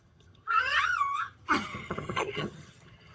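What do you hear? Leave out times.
Infant's high-pitched squealing vocalizations.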